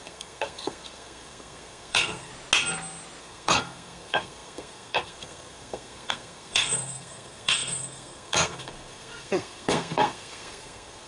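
A hammer knocking a wooden block against a CPU clamped in a small vise: about a dozen sharp, irregular strikes that stop about ten and a half seconds in. This is the vise-and-hammer way of knocking the heat spreader off an Intel Core i7-3770K to delid it.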